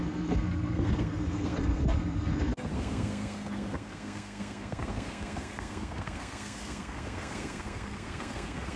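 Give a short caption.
A boat's engine running steadily while under way on open water.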